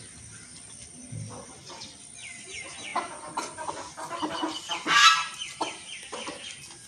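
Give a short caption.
Free-ranging chickens clucking in short, scattered calls.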